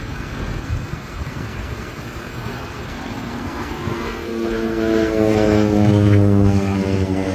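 Crop-dusting airplane's propeller engine passing low: it grows louder from about three seconds in, is loudest a little past halfway, then fades with its pitch falling slightly as it goes by.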